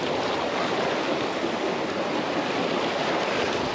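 Sea surf washing steadily on the beach, with wind rumbling on the microphone.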